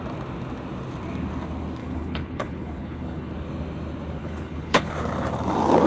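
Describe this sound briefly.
Skateboard on pavement: wheels rolling.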